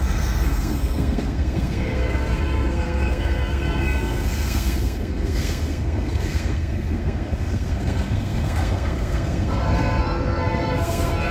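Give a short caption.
Freight cars rolling past close by, a steady rumble with wheel clatter.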